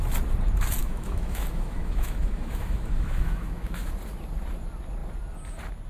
頭城鎮城北里, Yilan County - In Sports Park
In Sports Park, Birdsong, Very hot weather, Traveling by train, Child's voice
Yilan County, Taiwan, 7 July 2014, 15:46